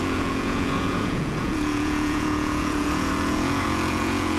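Suzuki DR-Z single-cylinder dirt bike engine running under load through desert sand, its note shifting in pitch a couple of times as the throttle changes.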